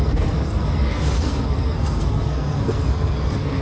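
Low, steady background rumble picked up by a phone microphone during a pause in speech, with one faint knock about a third of a second in.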